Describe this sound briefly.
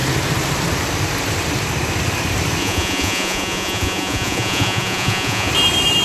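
Road traffic moving through a flooded city street: a steady wash of engine and water noise, with vehicle horns honking several times in short blasts.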